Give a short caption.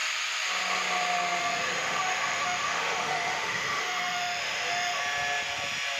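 Handheld electric angle grinder with a cutting disc running through a corrugated cement roofing sheet: a loud, steady grinding whine whose pitch wavers as the disc bites.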